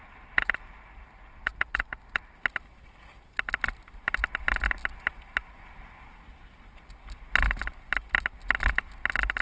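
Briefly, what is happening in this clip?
Cyclocross bike clattering down a rough dirt singletrack: tyres crunching over gravel and loose stones.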